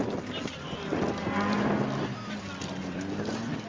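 Peugeot 206 rally car's engine held at steady high revs for about two seconds as the stranded car is pushed back out, with spectators shouting around it.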